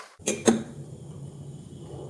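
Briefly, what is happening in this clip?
Electric hand mixer running, its steel beaters whisking egg whites and yolks in a stainless steel bowl.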